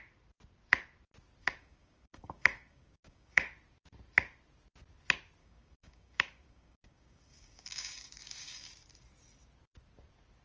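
Diamond painting pen pressing square resin drills onto the sticky canvas, a sharp click with each press, about one a second, eight times. Past the middle comes a short rustling noise lasting about a second and a half.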